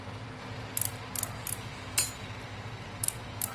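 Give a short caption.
Scattered light metallic clicks and clinks, about a dozen at irregular intervals, as small hand tools work on the brass chain wheel of a weight-driven wall clock, over a steady low hum.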